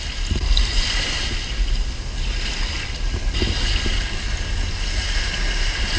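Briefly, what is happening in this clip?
Small waves washing up on a sandy shore.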